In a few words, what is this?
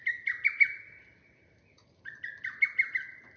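lesser cuckoo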